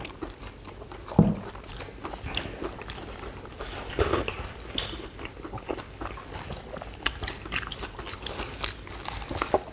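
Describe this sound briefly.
Several people biting into and chewing sugar-coated fried twisted doughnuts (kkwabaegi), close to the microphone: irregular crunchy bites and chewing.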